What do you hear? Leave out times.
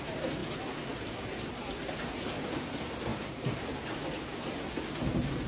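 Hailstones pelting down steadily in a dense clatter on parked cars and paved ground.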